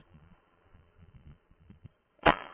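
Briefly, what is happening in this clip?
Shotgun fired at passing ducks.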